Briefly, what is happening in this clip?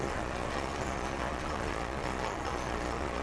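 Wood-Mizer sawmill and its support machinery running steadily.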